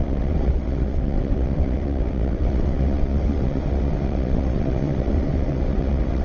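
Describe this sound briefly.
Steady engine and road noise of a car driving at speed, heard from inside the cabin, with a low hum.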